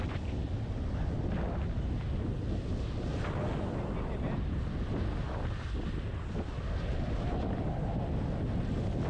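Strong wind buffeting the microphone while skiing downhill, a steady heavy rush. Skis hiss and scrape over the snow, with a few brighter scrapes early on, about a second in and about three seconds in.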